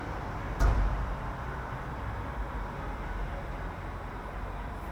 Calle San Pedro de Cardeña, Burgos, Spain - 2020-03-20 Soundwalk: Woman Singing on Balcony, Burgos, Spain
A woman singing on a balcony. The confinement regulations meant that I had to limit my soundwalks to the limited, weekly outings for groceries. Still, on my very first "shopping soundwalk", I came across this woman singing (practicing?) on her balcony, oblivious to the world.